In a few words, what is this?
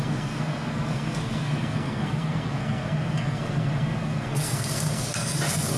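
sizzling garlic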